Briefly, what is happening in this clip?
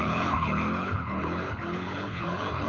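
Pickup truck doing a burnout: the engine held at high revs, rising and falling, while the rear tyres spin and squeal on the concrete. This heats the tyres before a drag-race launch.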